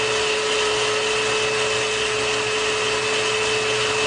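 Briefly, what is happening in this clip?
Personal countertop blender puréeing chunks of peeled green plantain.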